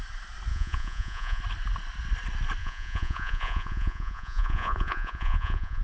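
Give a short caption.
Footsteps crunching in snow, with irregular knocks from a hand-held camera, over a steady rush of water and a low rumble of wind on the microphone.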